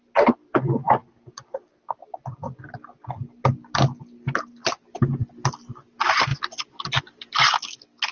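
Hands opening a Topps Museum Collection trading-card box: irregular crinkling and crackling of wrapper and cardboard, with scattered taps and knocks as the mini boxes are handled and the box is emptied.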